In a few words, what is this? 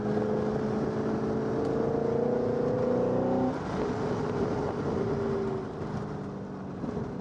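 car engine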